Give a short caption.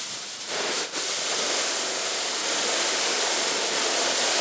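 Water spraying hard from a pressure washer onto a wet carpet.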